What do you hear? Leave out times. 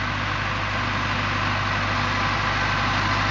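Ursus tractor's diesel engine running steadily under load while driving a rotary mower, growing louder as it comes closer.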